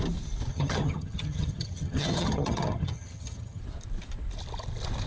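Landing net and fishing gear knocking against the side of a small dinghy: a sharp knock about a second in, then a louder clatter a little after two seconds, over a steady low rumble.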